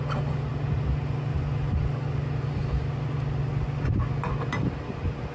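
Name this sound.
exhaust pipes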